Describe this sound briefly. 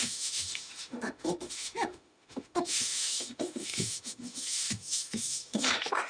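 Sheets of patterned scrapbook paper and cardstock being handled, slid and rubbed flat by hand on a cutting mat: two long stretches of paper rustling and rubbing.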